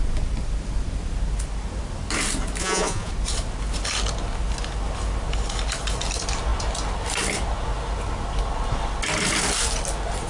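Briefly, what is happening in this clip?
Handling noise.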